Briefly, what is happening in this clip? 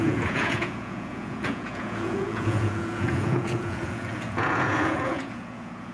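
JCB 3DX backhoe loader's Kirloskar diesel engine running steadily while the backhoe digs, with scattered clanks and knocks from the bucket working through stony soil.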